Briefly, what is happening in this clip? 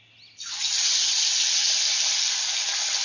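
Birds chirping.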